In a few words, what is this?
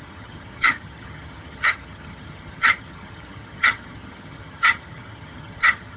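clock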